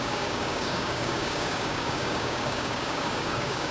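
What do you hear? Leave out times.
Rui fish and sponge gourd curry simmering in a steel kadai on a gas burner: a steady bubbling hiss.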